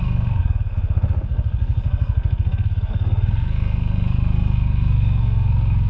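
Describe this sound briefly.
Motorcycle engine running under way.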